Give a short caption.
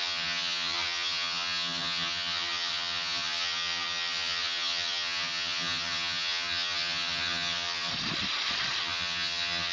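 Hot peanut oil boiling and sizzling hard around a whole turkey as it is lowered into a deep-fryer pot: a loud, dense, steady hiss, with occasional low rumbles underneath.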